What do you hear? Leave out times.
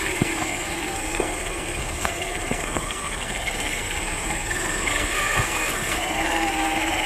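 Radio-controlled Traxxas TRX-4 scale crawler running over rock, its electric motor and geared drivetrain whining and rising and falling with the throttle.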